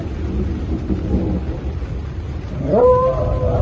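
West Highland white terrier whining: a single whine that rises sharply and then holds one pitch, starting about three seconds in, over a low rumbling background.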